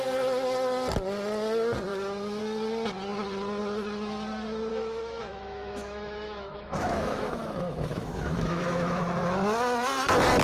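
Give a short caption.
Rally cars passing one after another at full speed, starting with an M-Sport Ford Fiesta WRC: their 1.6-litre turbocharged four-cylinder engines rev hard, their pitch climbing and dropping with each gear change.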